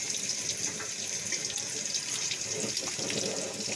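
Onions frying in a pot over a wood fire, browning: a steady sizzling hiss dotted with small crackles.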